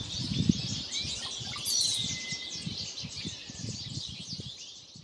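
Many small birds chirping and twittering together in a dense, overlapping, high-pitched chorus, with soft low thumps underneath. It fades out just before the end.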